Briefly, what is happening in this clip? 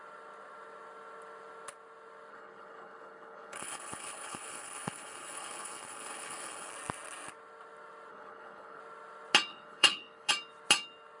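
Arc welding on a steel frame: four runs of steady crackling hiss.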